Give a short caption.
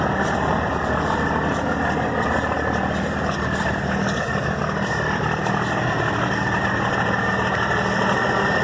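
1977 Peterbilt 359's diesel engine idling steadily, running again after years of sitting.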